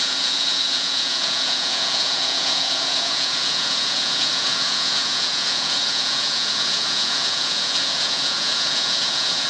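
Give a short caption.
Large belt-driven vertical band saw running and ripping lengthwise through a thick timber beam: a loud, steady hiss and whine of the blade in the wood.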